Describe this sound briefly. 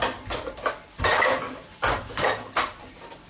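Wooden Wing Chun dummy (mook yan jong) clacking as hands and forearms strike and slap its wooden arms.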